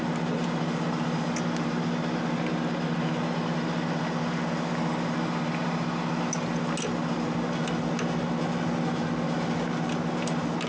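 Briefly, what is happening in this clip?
Steady low workshop hum, with a few sharp clicks of hand tools as brake line fittings are tightened.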